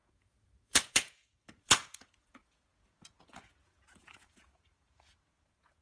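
A gun fired three times, two shots in quick succession and a third under a second later, followed by fainter knocks and clatters.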